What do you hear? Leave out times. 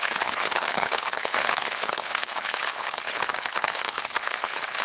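Steady rain falling, a dense, even hiss of drops that does not let up.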